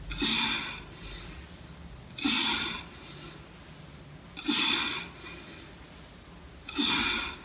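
A woman's forceful breaths out, one with each squat rep under a pair of 20-pound dumbbells. There are four of them, about two seconds apart, each starting suddenly and fading quickly.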